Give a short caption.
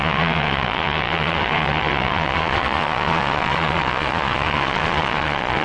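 Airbus A340's four jet engines running at taxi power as the airliner rolls along the taxiway: a steady, even jet noise with a low hum underneath and slow gentle swells.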